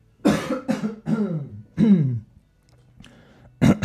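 A man coughing and clearing his throat in three voiced bursts over the first two and a half seconds, then starting again near the end. It is the cough of a voice that is giving out.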